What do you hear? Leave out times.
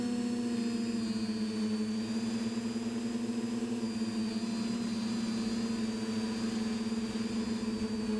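Electric motors and propellers of a TBS Discovery quadcopter, heard from its onboard camera, running with a steady hum-whine.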